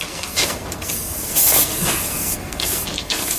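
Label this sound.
spray paint can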